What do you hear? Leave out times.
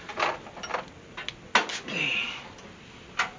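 An open-end wrench working the brake-line fittings at a master cylinder.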